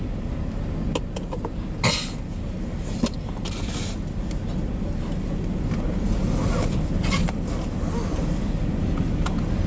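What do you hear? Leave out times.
Freight train cars rolling past at a grade crossing.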